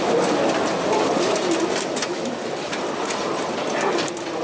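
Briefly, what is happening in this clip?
A flock of caged laying hens calling together in a steady, overlapping chorus, with scattered sharp clicks throughout.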